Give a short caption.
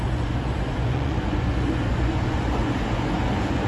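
Class 47 diesel locomotive 47749.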